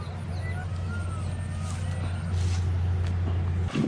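A steady low rumble that grows louder in the second half and cuts off abruptly just before the end, with faint bird chirps above it.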